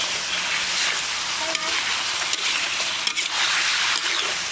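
Eel pieces sizzling as they are stir-fried in a large metal wok, with a metal spatula clicking and scraping against the pan several times as it stirs.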